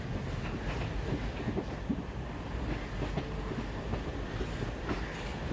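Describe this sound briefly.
Passenger train coach wheels clattering over rail joints and points, heard from the moving train, with a steady rumble.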